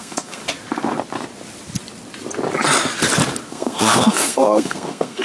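Footsteps in fresh snow: a few faint crunches, then louder noisy bursts of breath or voice and a short exclamation near the end.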